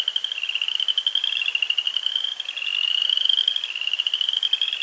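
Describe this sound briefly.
Frog chorus.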